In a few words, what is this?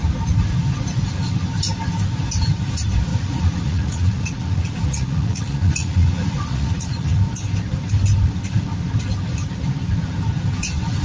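dishes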